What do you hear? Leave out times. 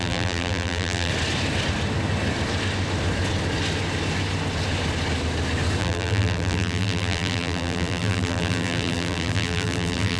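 A Norfolk Southern freight train led by three diesel locomotives, their engines running with a steady low drone.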